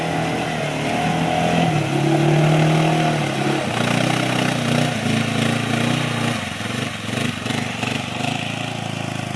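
ATV engine running hard under load as the quad ploughs through pond water, with splashing over it. About four seconds in the engine note drops, and after about seven seconds it eases off to a lower, steadier note.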